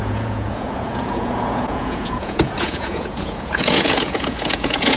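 Aluminium foil taco wrapper crinkling and rustling as it is handled, loudest for about half a second around four seconds in, with a single click a little before.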